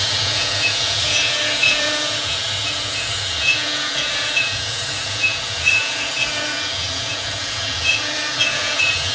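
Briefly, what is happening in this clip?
CNC router spindle running and a small end mill carving relief into a wooden door panel.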